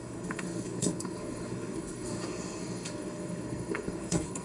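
Small metal clicks from the brass levers and parts of a disassembled safety deposit lever lock being handled by hand: two sharp clicks, about a second in and near the end, with a few faint ticks between.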